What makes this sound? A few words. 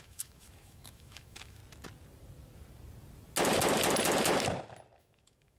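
rifle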